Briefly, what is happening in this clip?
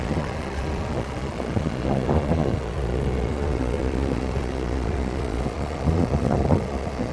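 JCB 18Z-1 mini excavator's diesel engine idling steadily.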